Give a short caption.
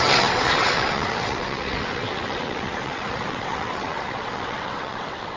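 Swiss twin-jet airliner passing low overhead on final approach with its landing gear down.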